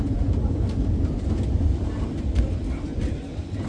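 Heritage tram running on its rails: a steady low rumble with a few faint clicks.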